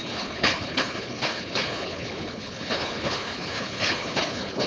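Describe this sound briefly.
CN freight train of covered hopper cars rolling past, the steel wheels banging and clattering irregularly as they cross a railroad diamond.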